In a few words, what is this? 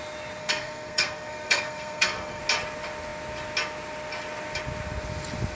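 kinetic sculpture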